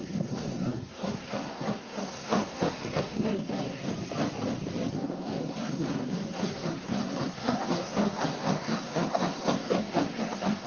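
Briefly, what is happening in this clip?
SR Schools class 4-4-0 steam locomotive No. 925 Cheltenham getting a train under way: steam hissing from its open cylinder drain cocks.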